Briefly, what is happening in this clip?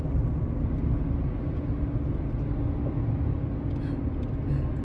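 Steady road and engine noise heard inside a vehicle's cabin while driving at highway speed: a constant low rumble with a faint steady hum.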